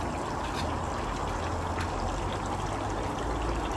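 Steady outdoor background noise, an even hiss over a low rumble, with a couple of faint light ticks.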